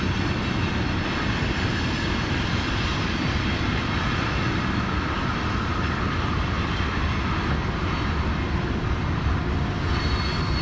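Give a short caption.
Steady loud whirring of a multirotor drone's motors and propellers, with faint thin high whining tones that drift in pitch.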